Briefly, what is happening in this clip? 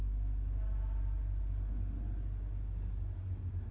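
Hyundai freight elevator car travelling up one floor.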